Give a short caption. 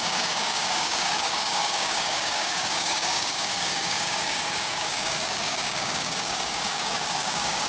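O-gauge toy electric trains running on three-rail tubular steel track: a steady whir of their motors and rumble of wheels on the rails.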